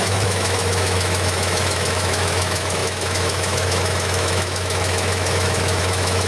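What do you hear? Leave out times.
A Stripe Hog truck's ultra-high-pressure water-blasting rig runs steadily, stripping painted bike-lane lines from the asphalt. Its engine and pump make a loud, even drone.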